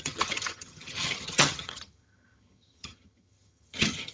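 Costume jewelry clinking and rattling as pieces are handled and sorted. There is a spell of clatter, a pause of about two seconds, then another short clatter near the end.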